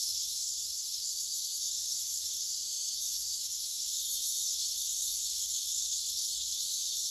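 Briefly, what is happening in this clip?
Black cicadas (Cryptotympana atrata) singing in chorus.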